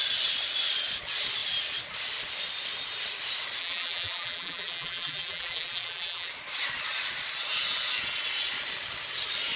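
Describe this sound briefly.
Angle grinder with a sanding disc pressed against a wooden vase blank spinning on a lathe: a steady, hissing sanding noise that dips briefly a few times as the disc shifts on the wood.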